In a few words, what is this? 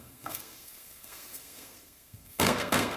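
hammer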